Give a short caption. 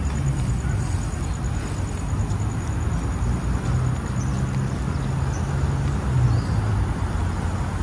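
Steady outdoor city ambience: a low rumble of distant traffic.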